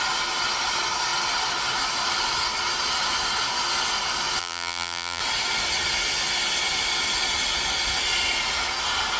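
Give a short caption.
Handheld hair dryer blowing steadily, shrinking heat-shrink tubing tight over spliced wires.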